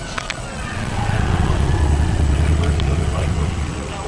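A motor vehicle's engine running close by, a low rumble that swells to its loudest in the middle and eases off near the end.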